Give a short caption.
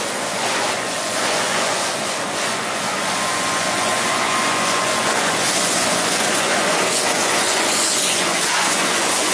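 Steady rushing noise of a car fire being fought, with an engine hum underneath that grows slowly louder.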